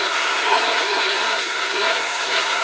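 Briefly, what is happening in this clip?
Corded jigsaw cutting a curve through a pine board.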